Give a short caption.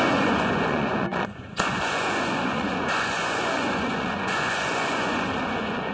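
BM-27 Uragan multiple rocket launcher firing a ripple salvo of 220 mm rockets.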